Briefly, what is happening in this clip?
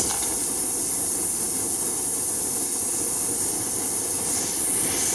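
Compressed air hissing steadily out of the magic-angle-spinning stator of a solid-state NMR probe.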